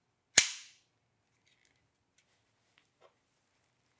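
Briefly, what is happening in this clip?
Loud, sharp clicks of Peak Design ultralight feet snapping into the carbon fibre tripod legs, their spring buttons popping out to lock each foot in place.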